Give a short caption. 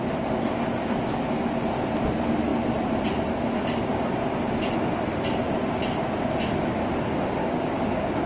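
Steady electrical and ventilation hum of a standing Rotem Silverliner V electric multiple-unit train.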